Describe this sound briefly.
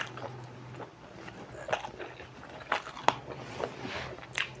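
Close-up eating sounds of rice and chicken curry eaten by hand: chewing and wet mouth noises, with fingers working the rice on a steel plate. The whole is a run of short sharp clicks, over a steady low hum.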